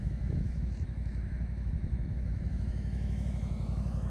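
A steady, loud low engine rumble with a fast, even pulse, holding the same level throughout.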